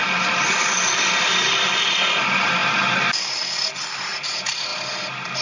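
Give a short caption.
A turning tool cutting a spinning wooden blank on a belt-driven wood lathe: a steady scraping hiss of shavings coming off the wood over the hum of the lathe's motor.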